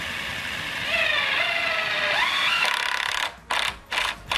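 Cordless drill driving a screw into a wooden pergola brace. The motor runs with a whine that climbs in pitch over a couple of seconds, then the trigger is pulsed in about four short bursts.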